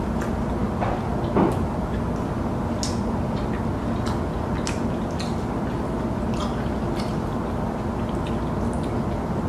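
Chewing of a veggie patty sandwich: scattered short, wet mouth clicks over a steady low room hum, with one slightly louder smack about a second in.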